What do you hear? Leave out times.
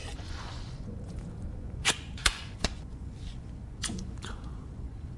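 Close-up eating sounds of a person biting into and chewing a hamburger with a crunchy Cheetos crust.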